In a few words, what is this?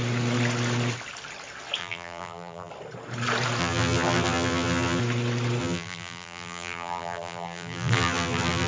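washing machine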